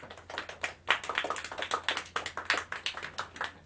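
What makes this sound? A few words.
applause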